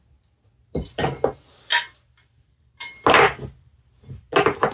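Plasma-cut, hand-bent sheet-steel bracket pieces clinking and knocking together and on a wooden workbench as they are fitted to each other: a few light knocks, one louder clack about three seconds in, then a quick run of ringing clinks near the end.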